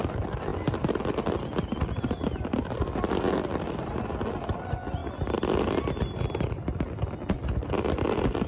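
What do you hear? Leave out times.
Fireworks display at full barrage: many shells bursting in rapid, unbroken succession with crackling, with crowd voices underneath.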